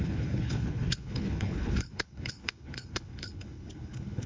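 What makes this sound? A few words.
lighter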